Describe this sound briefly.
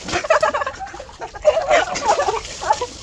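Rapid, high, cackling cries and laughter from people as a bowl of water is poured over a man's head.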